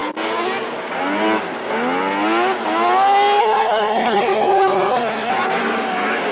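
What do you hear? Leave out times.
Two-stroke racing snowmobile engines at full throttle, the pitch rising and falling as the sleds accelerate and back off.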